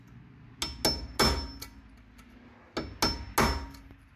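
Hammer striking a steel punch set at an angle in a drilled notch on a stripped brake-rotor retaining screw, to shock it loose. There are two sets of three blows, each two light taps then a harder hit, and each strike has a short metallic ring.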